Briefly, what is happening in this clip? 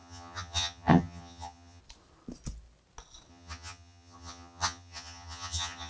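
Hex driver winding the Allen screw of a pistol grip into an AR lower receiver: irregular light clicks and scrapes of the metal tool on the screw and grip. Two louder knocks stand out.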